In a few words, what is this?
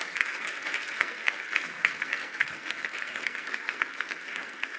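applause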